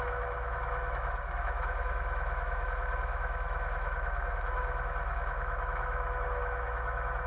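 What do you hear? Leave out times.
Tractor engine running at a steady idle, an even rapid beat that holds unchanged throughout.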